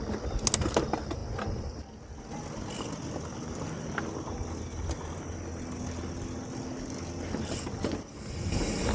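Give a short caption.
Mountain bike riding over a dirt trail: steady tyre rumble with wind on the microphone and occasional sharp clicks and rattles from the bike.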